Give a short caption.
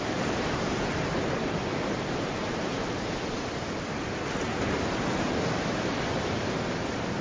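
Ocean surf breaking and washing over a rock shelf: a steady rush of churning water that swells slightly a couple of times.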